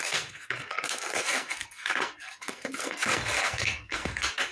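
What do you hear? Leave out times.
Paper and packaging crinkling and crumpling in the hands while a tube of silicone sealant is unwrapped.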